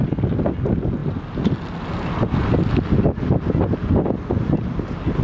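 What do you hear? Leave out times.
Wind buffeting the microphone over the road noise of a moving car, in a steady, gusty rush with no clear rhythm.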